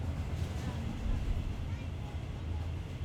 Soundscapes > Other
Train Ride, Bangkok, Thailand (Feb 24, 2019)
Sounds recorded on a train in Bangkok. Features rhythmic train movement, background conversations, and ambient city sounds.